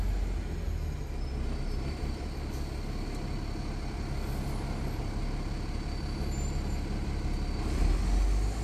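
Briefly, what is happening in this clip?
Alexander Dennis Enviro500 double-decker bus's diesel engine running, with a steady low rumble and whining tones that rise and fall in pitch.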